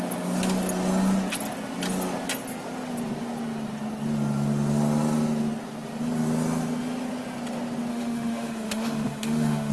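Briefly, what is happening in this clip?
Off-road 4x4 engine pulling hard while driving fast over soft sand, heard from inside the cabin.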